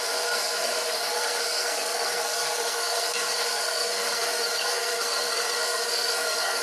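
KitchenAid Professional 5 Plus stand mixer running steadily at low speed, its motor humming as the spiral dough hook churns through mostly dry flour, with a scraping, rasping sound. A single short click about two and a half seconds in.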